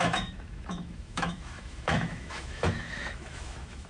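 Minibar fridge door being pulled open: a few separate knocks and clicks of the door and its fittings, the loudest about one and a half seconds in.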